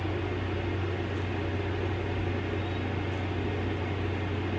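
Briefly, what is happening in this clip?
Steady mechanical hum: a low drone under an even hiss, from a running window air conditioner.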